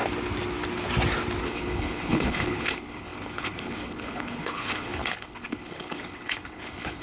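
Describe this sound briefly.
Cardboard box and clear plastic packaging being handled during unboxing: irregular clicks, taps and crinkles, some sharp, over a steady low hum.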